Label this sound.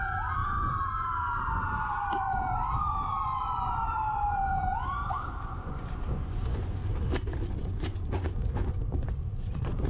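siren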